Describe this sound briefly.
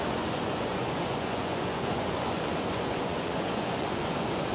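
Flowing water of a river fork: a steady, even rush with no breaks or changes.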